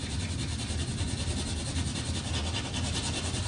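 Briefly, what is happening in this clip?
Graphite pencil scratching quickly back and forth on toothy drawing paper, shading a dark area with short strokes.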